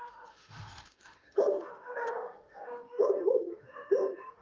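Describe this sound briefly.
Dogs barking repeatedly in a shelter kennel block, in quick runs of barks with short gaps between them.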